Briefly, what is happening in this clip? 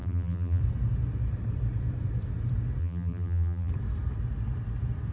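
Steady low rumble of a car driving slowly over an unsealed driveway, heard from inside the cabin, with a few faint clicks.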